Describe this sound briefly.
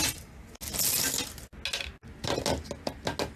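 Plastic acrylic paint bottles and tubes knocking and clattering together as a hand sorts through a pile of them, in quick irregular clacks.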